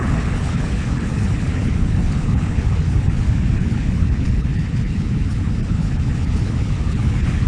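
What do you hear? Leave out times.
Heavy ocean surf breaking and washing up onto a sand beach: a steady rushing noise with a strong low rumble.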